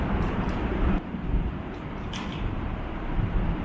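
Steady background room noise with a few faint clicks from handling a plastic bottle and a rubber balloon.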